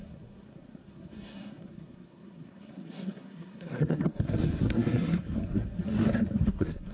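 Rumbling, rustling handling noise on a handheld camera's microphone. It turns much louder and crackly about four seconds in as the camera is swung around.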